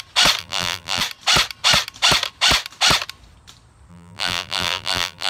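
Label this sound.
airsoft gun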